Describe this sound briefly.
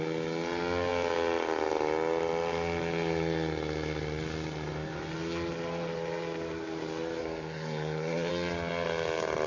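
Half-scale radio-controlled aerobatic airplane's engine and propeller running in flight.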